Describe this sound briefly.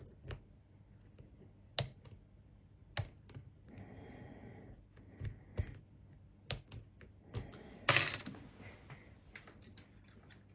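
Scattered small metallic clicks and scrapes of lock picks and a tension wrench working inside a pin-tumbler lock cylinder.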